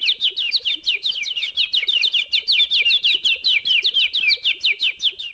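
Bird-like chirping: a fast, even run of short downward-sweeping chirps, about seven a second, that cuts off abruptly near the end.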